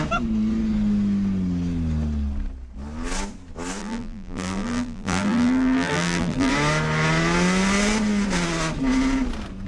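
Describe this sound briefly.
Mazda Miata's 1.6-litre four-cylinder engine heard from inside the cabin, driven hard through the gears of its 5-speed.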